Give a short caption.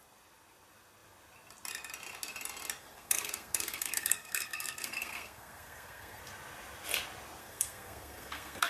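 Scattered clicks, knocks and light clatter of hand tools being handled at a workbench while a hot-wire foam cutter is worked on a foam block, with a low steady hum under much of it.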